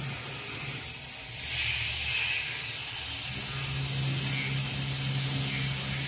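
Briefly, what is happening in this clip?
CNC milling machine cutting aluminium with a small end mill: a steady hiss from the coolant nozzle blowing at the cutter, over the steady hum of the belt-driven spindle.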